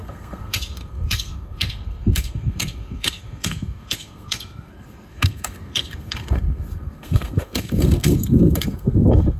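A run of sharp clicks and taps, roughly two a second and unevenly spaced, as a long-handled tool knocks and pokes among broken plastic and metal pieces of a smashed steam mop. Near the end the clicks give way to denser scraping and crunching in the dirt and debris.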